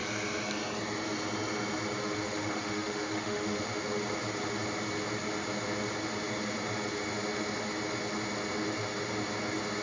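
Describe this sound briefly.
Steady fan whir with an even low hum, unchanging throughout.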